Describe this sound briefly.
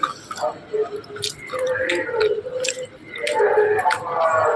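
Black slate pencil being bitten and chewed: repeated sharp crisp cracks as the brittle stick breaks between the teeth, over gritty chewing.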